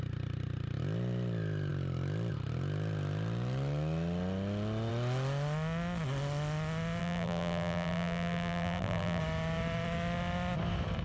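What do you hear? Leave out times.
Yamaha Tracer 900 GT's inline three-cylinder engine through a Roadsitalia Projsix titanium full exhaust with non-catalysed headers and the dB killer fitted.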